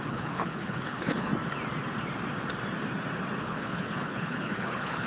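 Steady outdoor background noise of distant traffic, with a few faint clicks.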